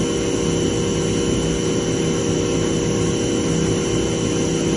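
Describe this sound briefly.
Haas TM2 CNC mill running with its spindle turning at a steady speed: an even whine of several steady tones over a hum.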